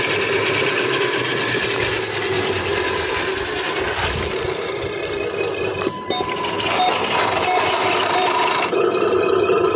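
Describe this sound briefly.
Radio-controlled model Mercedes-Benz Atego truck driving on asphalt, a steady mechanical running sound.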